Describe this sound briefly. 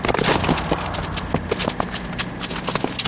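Scattered light clicks and knocks of a metal snap-fastener crimping tool and a vinyl soft top being handled on a workbench, a few sharper taps among them.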